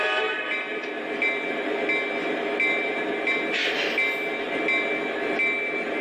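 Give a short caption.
Model diesel locomotive's sound system running as the train rolls along the track.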